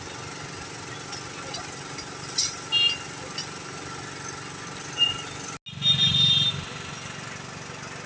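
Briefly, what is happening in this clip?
Steady hum of street traffic and engines, with a few short clinks.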